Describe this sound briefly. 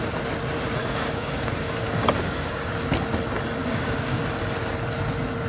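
Husqvarna Automower 315 robotic lawn mower running, a steady quiet hum with a thin steady whine from its electric drive and blade motor.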